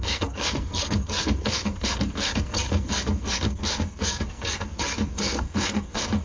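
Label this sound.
ratchet wrench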